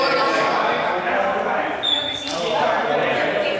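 Several voices talking over one another, echoing in a large sports hall, with a short high squeak about one and a half seconds in.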